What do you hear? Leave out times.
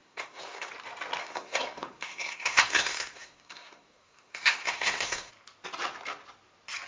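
Eggshells being handled and dropped into the plastic bowl of an electric coffee grinder: irregular bursts of crackling and light clinking, shell against shell and plastic, with short pauses between.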